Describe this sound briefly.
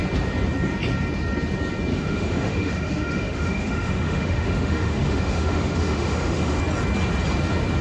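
Freight train of autorack cars rolling past at a grade crossing: a steady rumble and clatter of steel wheels on the rails.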